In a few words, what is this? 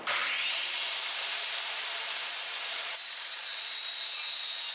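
angle grinder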